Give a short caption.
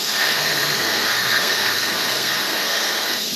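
Compressed-air gravity-feed spray gun hissing steadily as it sprays black paint.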